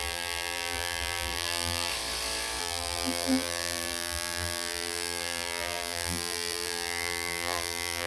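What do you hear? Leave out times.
Electric dog clippers fitted with a #7 blade running, a steady electric hum as they shave through a small dog's coat.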